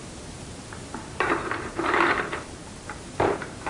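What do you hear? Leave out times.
Cardboard box and packaging being handled.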